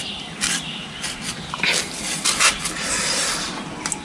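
Metal grooming comb raking through a golden retriever's long coat: a few faint, short scratchy strokes at uneven intervals, the strongest about two and a half seconds in.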